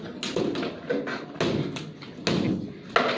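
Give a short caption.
Rattan sword blows landing on shields and armour in a heavy-armour combat bout.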